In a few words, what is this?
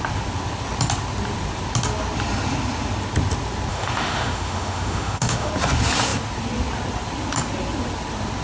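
computer clicks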